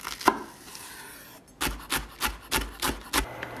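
Chef's knife slicing an onion on a bamboo cutting board, each cut knocking on the wood: a few quick cuts, a short pause, then a run of about seven even chops, roughly three a second, that stops shortly before the end.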